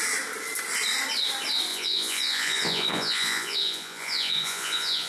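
A bird calling in the background: a quick series of short, high notes, each sliding downward, about three a second.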